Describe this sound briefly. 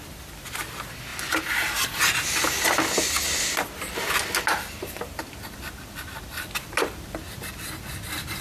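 Wooden scabbard pieces rubbed and scraped against the workbench and an abrasive sheet in intermittent stretches, with sharp knocks and clicks of wood being handled and set down.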